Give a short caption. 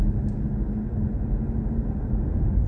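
Steady low rumble of tyre and road noise inside the cabin of a BMW i4 M50, an electric car, driving at an even speed.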